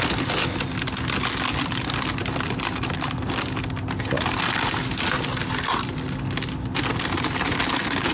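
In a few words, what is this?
paper bag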